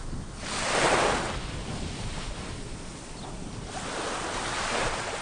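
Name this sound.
waves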